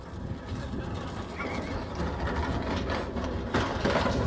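Large four-wheeled plastic wheelie bin with a rider inside rolling fast downhill, its wheels and body rumbling and rattling, growing louder as it speeds up. Near the end it tips over onto tarmac with a loud clattering crash, amid shouting.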